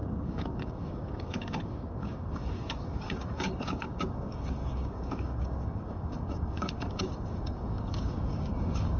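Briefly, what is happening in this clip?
Scattered small plastic clicks and handling noises as an LED headlight bulb is seated in its plastic headlight housing and its wiring connector is worked, over a steady low background rumble.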